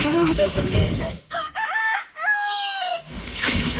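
A rooster crowing once, a drawn-out crow in two parts starting about one and a half seconds in, after a few moments of people talking.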